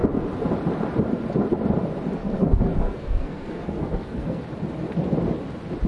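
Thunder rumbling: it breaks out suddenly and rolls on, slowly fading over several seconds.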